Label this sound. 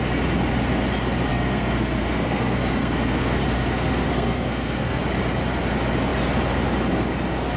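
wheel loader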